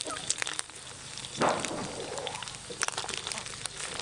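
Hot oil in a wok crackling and spattering as frogs deep-fry and a metal spatula scoops through them, with one louder sizzle about one and a half seconds in.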